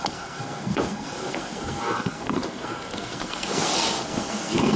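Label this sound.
camera handling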